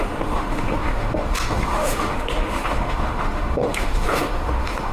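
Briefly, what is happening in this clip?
Close-miked biting and chewing of a sauce-coated roasted green chili pepper, with irregular short mouth clicks and smacks.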